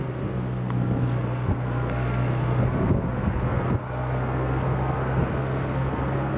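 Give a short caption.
Gale-force storm wind blasting the microphone over heavy surf breaking on a sea wall, with a steady low hum underneath and occasional louder gusts.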